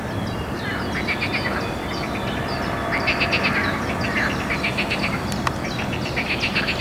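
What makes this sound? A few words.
animal calls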